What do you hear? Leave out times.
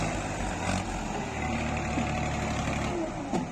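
Massey Ferguson tractor's diesel engine working hard.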